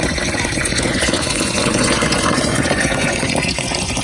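Thin stream of leftover water running steadily from a brass outdoor hose tap whose head has just been loosened: the last water in the pipe draining out after the supply was shut off.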